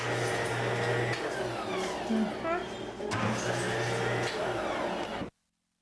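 Indistinct voices over a steady hum and kitchen clatter, cutting off suddenly near the end.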